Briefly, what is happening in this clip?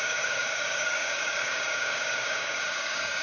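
Craft heat gun running steadily, a loud blowing hiss with a high whine, melting embossing powder on card for heat embossing.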